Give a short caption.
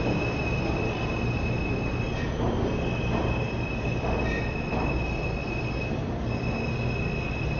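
R160 subway cars rolling past along the platform, a steady low rumble with a high-pitched squeal from the wheels over it. The squeal breaks off briefly a few times.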